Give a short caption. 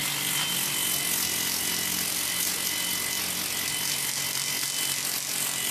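A rotary tool running steadily with a grey abrasive cylinder on its mandrel grinding against a silver spoon: a steady high whine over a grinding hiss.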